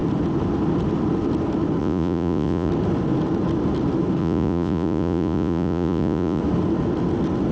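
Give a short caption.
Boeing 737-800's CFM56-7B turbofan engines at takeoff thrust during the takeoff roll, heard from inside the passenger cabin: a loud, steady engine noise with a faint steady tone in it.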